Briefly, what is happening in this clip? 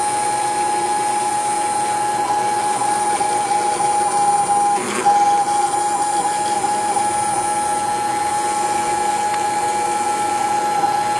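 CNC router spindle milling an aluminum plate with a small end mill: a steady high-pitched whine over the rough chatter of the cut.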